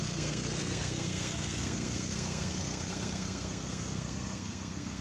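A motor vehicle's engine drone with a broad rushing noise, fading slowly.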